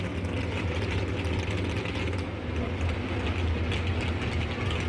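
Modified 4x4 pulling truck's engine idling steadily with a deep, even rumble, not yet revved for the pull.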